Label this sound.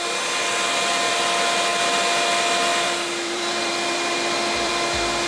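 shop vacuum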